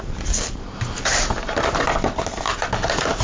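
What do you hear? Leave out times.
Cardboard packaging being handled: rustling with scattered light clicks and taps as the box's inserts are lifted out.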